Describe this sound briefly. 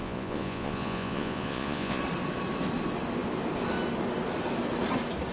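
LHB passenger coaches of an Indian express train rolling past close by: a steady rumble of wheels on rail with clatter from the wheels and faint squeals that come and go.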